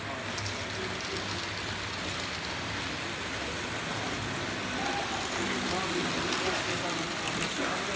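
Indistinct background voices in a hall over a steady rumble of model trains running on the track.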